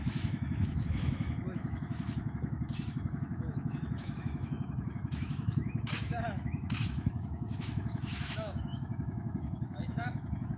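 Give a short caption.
A small engine running steadily with a fast, even pulse, overlaid with frequent short clicks.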